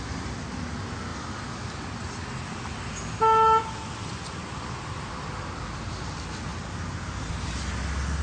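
Steady road traffic rumble, broken by one short car-horn honk about three seconds in. Near the end a vehicle engine's low hum grows louder close by.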